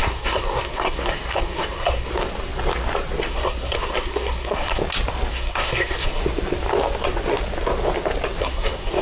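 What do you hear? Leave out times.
Close-miked chewing and biting of Vienna sausages: a steady run of wet mouth smacks and short clicks.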